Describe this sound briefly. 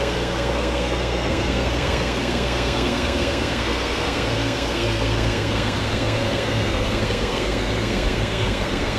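Steady background hiss with a low hum and a faint steady tone underneath, with no distinct events: room tone.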